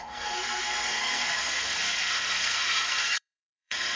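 Bandsaw running and cutting diagonally through a short piece of wooden guitar brace stock: a steady whirring hiss that builds up over the first second. It cuts out for about half a second near the end, then resumes.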